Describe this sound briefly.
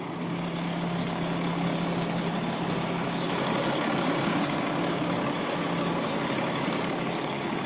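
2007 Condor garbage truck's engine idling steadily.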